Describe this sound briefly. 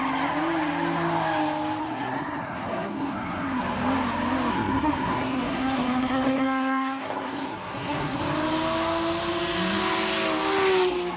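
Drift cars sliding at high revs, their engine notes rising and falling sharply over and over as the throttle is worked, with tires squealing.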